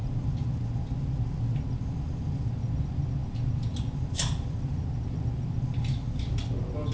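A few sharp cracks of .22 target pistol shots heard from the target end, over a steady low rumble; the two loudest come about four seconds in and near the end, with fainter ones between.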